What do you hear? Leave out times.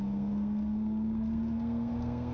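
Nissan Laurel's turbocharged RB20DET inline-six, heard from inside the cabin, pulling hard in gear with its pitch climbing.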